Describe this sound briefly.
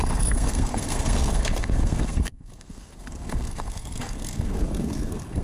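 Bicycle riding over a rough track: a heavy low rumble with many irregular rattles and clicks from the bike and tyres.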